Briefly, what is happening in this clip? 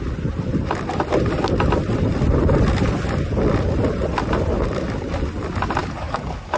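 Wind rumble on the microphone with many scattered sharp clicks and taps.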